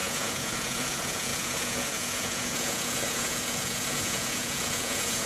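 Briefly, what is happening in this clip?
MIG/MAG welding arc crackling steadily as a fillet weld is run on 3 mm carbon steel with 0.8 mm wire at about 160 amps.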